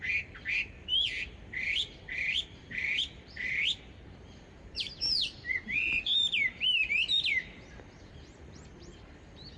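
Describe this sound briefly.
Chinese hwamei singing in two loud bouts, each a fast run of repeated rising whistled notes breaking into louder, varied ringing phrases.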